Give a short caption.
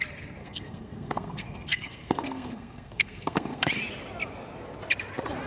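A long tennis rally on a hard court.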